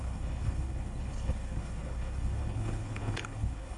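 Game-drive vehicle's engine idling: a low, steady rumble that dies away near the end. One sharp click comes about three and a half seconds in.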